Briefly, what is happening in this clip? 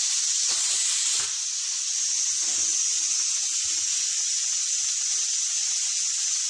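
Steam hissing steadily from the pressure valve of an aluminium Afghan kazan pressure cooker, the sign that it has come up to pressure.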